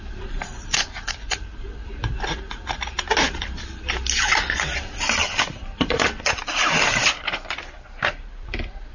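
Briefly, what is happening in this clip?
Thin protective plastic film being peeled off the glass back of a magnetic phone case: crackling tears and small clicks.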